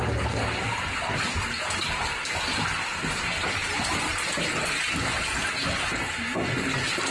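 Water running from a kitchen tap, with a few light clinks of dishes or utensils.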